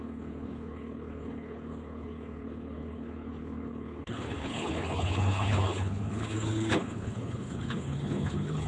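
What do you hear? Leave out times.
Electric juicer motor running with a steady hum.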